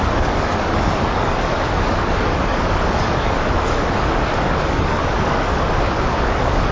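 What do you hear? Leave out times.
Steady rush of flowing river water, an even hiss that holds at the same level throughout.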